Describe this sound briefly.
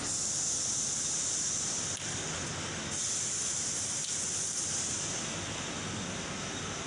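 Steady noise of a submerged arc furnace with flames burning through its charge during a shutdown.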